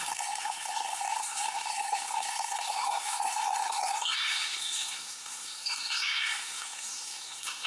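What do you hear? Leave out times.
Outdoor ambience.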